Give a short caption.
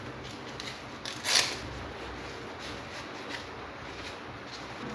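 Fabric work gloves being handled and laid on a tabletop: faint rustling and light taps.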